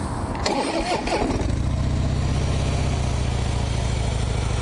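2013 Harley-Davidson Breakout's counterbalanced Twin Cam 103 V-twin being started. After about a second and a half of cranking it catches and settles into a steady, even idle through its factory exhaust, which runs fairly quiet.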